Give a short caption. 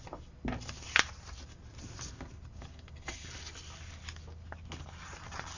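Paper stickers being peeled off a sticker sheet and pressed onto planner pages, with soft paper rustling and scattered light taps and clicks.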